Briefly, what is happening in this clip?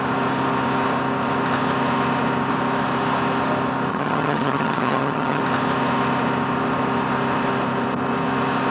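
Steady mechanical drone of running machinery, with several held tones over a hiss.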